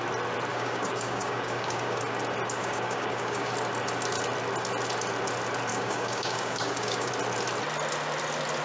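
Flour-coated chicken pieces deep-frying in hot oil in a wok: a steady sizzle with crackling pops that get busier toward the end.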